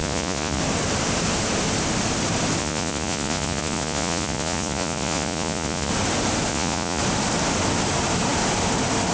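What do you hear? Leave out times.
Steady rushing of water pouring over a river weir, a constant roar with no pauses.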